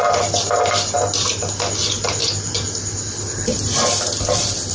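Chopped onions dropping into a little hot oil in a nonstick pot, with a few soft knocks, then stirred with a wooden spoon. A faint sizzle builds toward the end as the onions start to fry over low heat.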